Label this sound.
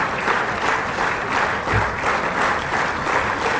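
audience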